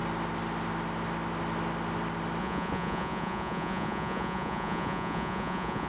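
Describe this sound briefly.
Old circular sawmill running, the engine that drives the blade pulling steadily under load as the blade cuts through a pine log.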